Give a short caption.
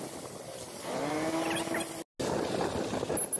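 Street traffic and vehicle engines, heard in short clips that cut off abruptly, with a brief gap of silence between them.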